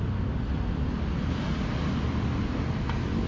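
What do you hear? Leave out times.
Steady low rumble of wind on the microphone and road traffic while riding a bicycle along a seaside boulevard.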